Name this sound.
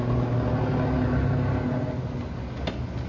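truck engine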